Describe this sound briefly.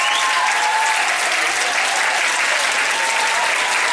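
Theatre audience applauding, a steady dense clapping that holds at one level throughout.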